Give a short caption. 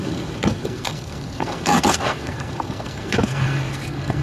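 Cordless drill-driver unscrewing the power supply board from a mixer's metal chassis, with sharp clicks and knocks of screws and metal parts being handled throughout.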